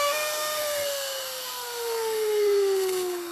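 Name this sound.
router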